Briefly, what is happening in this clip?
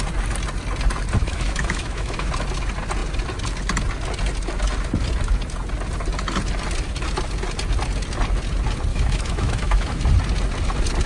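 Rain spattering close to the microphone over a steady low rush of wind, with many scattered sharp taps of drops.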